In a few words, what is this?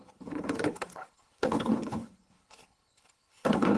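bamboo work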